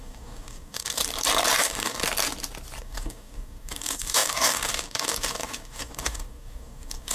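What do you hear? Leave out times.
Foil trading-card pack wrappers crinkling and tearing as they are ripped open and crumpled by hand.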